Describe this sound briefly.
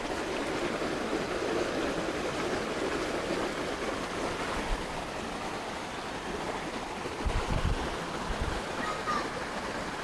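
Shallow stream water flowing over rocks in a steady rush.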